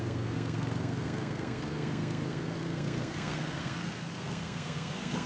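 A motor vehicle engine running steadily with a low hum. Its pitch rises a little about halfway through.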